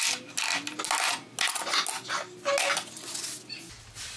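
Rusty metal hand-plane parts dropped into a plastic container, clattering and clinking against each other and the container walls. There are many quick knocks over about three seconds, which die away near the end.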